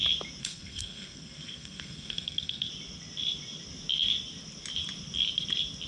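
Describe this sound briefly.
Evening chorus of crickets and other night insects: a steady high buzz under repeated chirping trills.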